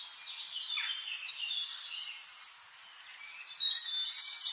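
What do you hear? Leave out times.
Birdsong: several bursts of rapid, high trills and chirps, with quieter chirping between them.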